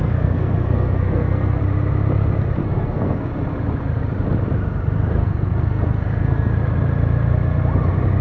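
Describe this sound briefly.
Triumph Rocket III Classic's 2.3-litre three-cylinder engine running steadily at low road speed, heard from on the bike with road and wind noise.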